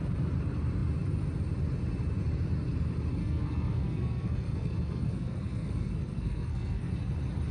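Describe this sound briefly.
Diesel locomotives of a BNSF stack train rumbling as the train rolls slowly to a stop to tie down.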